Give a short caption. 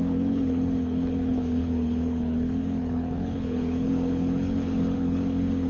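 Can-Am XMR 650 ATV engine running at a steady throttle while riding a dirt trail.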